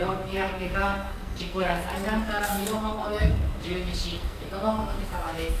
inside the dragon temple - a ceremony monk describing the function of the room and demonstrating the dragon echo effect
international city scapes and topographic field recordings
22 August